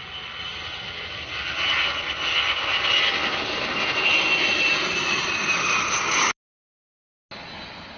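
Boeing C-17 Globemaster III's four turbofan engines at takeoff thrust, growing louder as the jet rolls past, with a high whine that slowly falls in pitch. The sound cuts out abruptly for about a second near the end, then returns quieter as the aircraft climbs away.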